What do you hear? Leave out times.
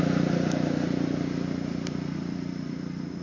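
A motor vehicle passing by unseen.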